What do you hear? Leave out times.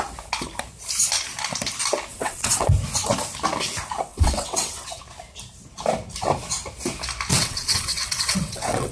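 Old English sheepdog eating from a stainless steel bowl: irregular chewing and clicks of its mouth against the metal.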